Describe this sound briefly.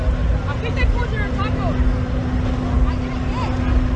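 Outdoor fairground ambience.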